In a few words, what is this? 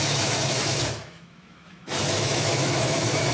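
electric grinder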